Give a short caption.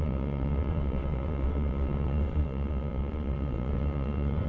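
Airbus A320's CFM56 jet engines at takeoff thrust, heard from inside the cabin during the takeoff roll and lift-off: a loud, steady rumble with several steady whining tones above it.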